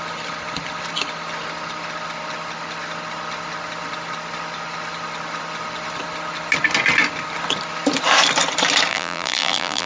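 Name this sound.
handling noise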